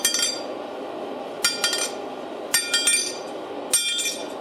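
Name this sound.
hammer and anvil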